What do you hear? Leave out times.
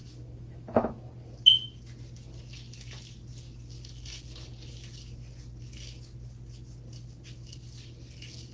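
Fingers massaging a wet homemade avocado hair mask through curly hair: faint, irregular soft rustling and squishing over a steady low hum.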